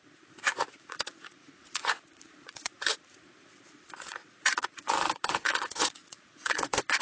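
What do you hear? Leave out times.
Hand tools and small metal parts of a dismantled VHS player clinking and clicking on a workbench, in irregular clusters of sharp clicks and clatter with short quiet gaps between.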